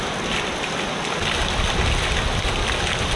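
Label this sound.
pouring water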